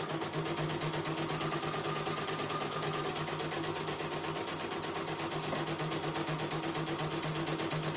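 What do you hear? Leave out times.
CNY E900 computerized embroidery machine stitching a design, with fast, even needle strokes.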